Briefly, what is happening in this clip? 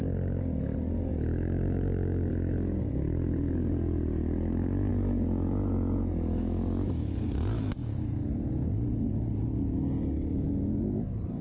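Two-stroke TPI enduro dirt bike engine running under load on a climb, its pitch rising and falling as the throttle is worked.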